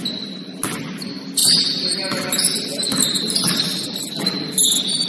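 Basketball game on a court: the ball bouncing with a few sharp thuds, over faint voices and repeated high-pitched squeaks.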